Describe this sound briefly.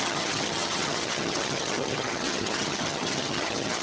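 A long string of firecrackers going off in rapid, unbroken cracking bangs that run on without a pause.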